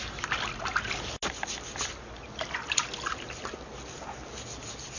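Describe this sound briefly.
Hands scrubbing a pig's leg in a steel basin of water: repeated rubbing strokes against the skin, with water trickling and sloshing in the basin.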